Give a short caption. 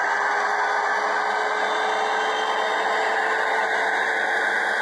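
HO scale model electric locomotive (CMR Trainline 8K, a VL80 type) running past: a steady rushing noise from its motor and wheels on the track, with a faint motor whine that rises slowly in pitch.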